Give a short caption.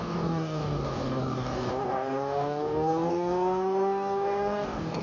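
Kawasaki Z900's inline-four engine through a loud full-system exhaust, revving up through the gears: the pitch climbs several times and drops sharply at each shift, between stretches of steady cruising.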